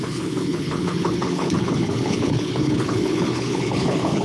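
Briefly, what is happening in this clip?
Oxy-fuel cutting torch cutting steel plate: a steady hissing roar of the flame and oxygen jet with the crackle of sparks and slag, over a steady low hum.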